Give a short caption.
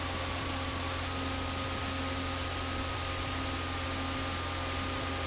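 Steady electrical hum and hiss on the video recorder's audio channel.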